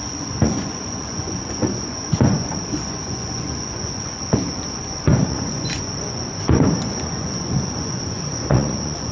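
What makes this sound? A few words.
fireworks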